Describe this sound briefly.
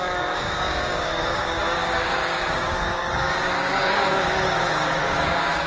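UpAir One quadcopter drone hovering overhead, its motors and propellers whining in a stack of tones whose pitch wavers as it holds position.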